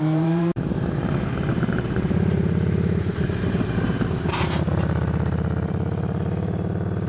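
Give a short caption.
Motorcycle engines passing through a tight hairpin bend, one machine after another.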